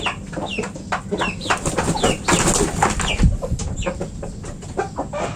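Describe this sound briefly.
A flock of roosters and hens clucking and calling in a pen, over rapid, high, short peeping throughout, likely from a chick.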